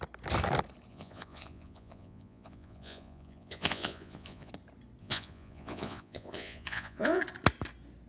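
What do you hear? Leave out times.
Toy cars being handled and pushed around: scattered knocks and scrapes of small plastic and die-cast vehicles bumping on the floor and against a stack of books.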